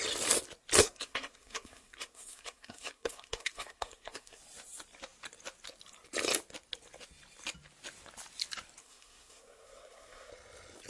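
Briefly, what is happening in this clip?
Close-miked eating sounds.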